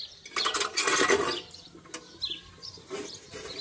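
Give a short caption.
Small birds chirping in quick, repeated short notes over a low drone.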